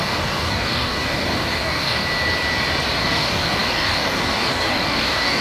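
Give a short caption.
Boeing 737-300 freighter's CFM56-3 turbofans at takeoff thrust as the jet accelerates away down the runway and climbs out.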